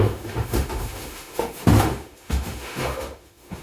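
Cardboard box being opened by hand: a run of knocks, scrapes and rustles as the top flaps are worked open, with the loudest thump about two seconds in.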